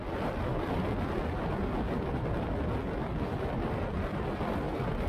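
Steady rush of wind and traffic noise heard from a moving velomobile, with a truck and a van driving close alongside.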